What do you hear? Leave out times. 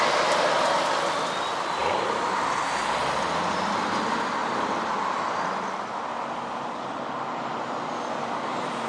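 Road traffic with lorries passing.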